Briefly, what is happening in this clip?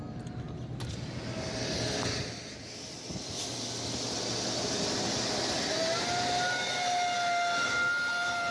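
Highway traffic noise heard from inside a moving car as it runs alongside heavy dump trucks.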